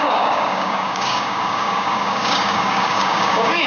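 Indistinct talking in a large, echoing sports hall. No distinct strike or impact sounds stand out.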